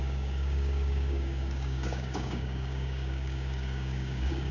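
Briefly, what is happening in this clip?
Dyna SC-16 firewood processor running, its engine and hydraulics humming steadily.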